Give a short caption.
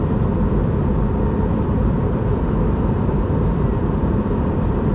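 Steady cabin noise of an Airbus A320 airliner in flight: engine and airflow noise, a deep even rush with a faint steady high whine over it.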